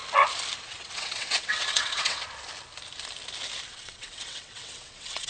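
The last two notes of a series of turkey calls ring out in the first half second. Dry leaves then rustle and crackle for a couple of seconds, fading to a faint hush.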